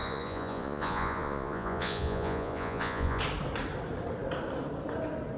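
Table tennis rally: the ball clicks sharply off the bats and the table several times a second. A thin high squeak lasts about a second, starting early in the rally.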